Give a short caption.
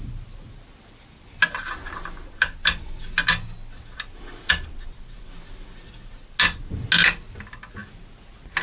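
Small metal hardware clicking and tapping as bolts, spacers and shims are fitted by hand to a CNC gantry's carriage plate.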